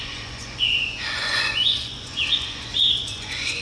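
A bird chirping: about half a dozen short, high chirps spread over a few seconds, some gliding slightly in pitch, over a faint steady background hum.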